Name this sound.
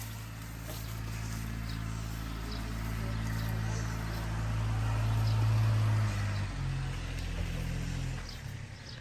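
vehicle engine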